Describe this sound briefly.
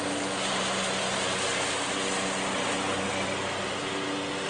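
Scag Cheetah zero-turn riding mower running steadily and cutting semi-tall bahia grass: a constant engine note with the whir of the blades.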